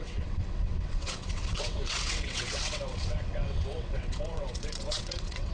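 Foil trading-card pack wrappers crinkling and tearing as packs are ripped open by hand, in several bursts, the loudest about two seconds in.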